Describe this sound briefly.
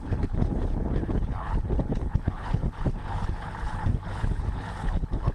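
Wind buffeting an action camera's microphone over open water: a rough low rumble, broken by many short crackles.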